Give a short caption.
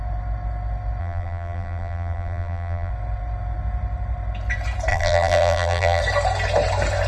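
Toilet flushing.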